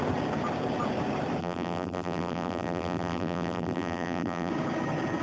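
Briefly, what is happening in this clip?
Bell Jet Ranger helicopter in flight, heard from inside the cabin.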